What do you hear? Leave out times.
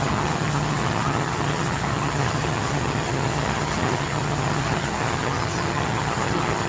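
Steady rushing noise of a swollen, fast-flowing muddy river.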